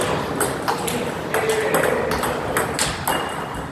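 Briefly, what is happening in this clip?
Table tennis ball bouncing in scattered single sharp clicks.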